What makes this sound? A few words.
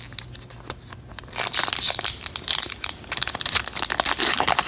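foil wrapper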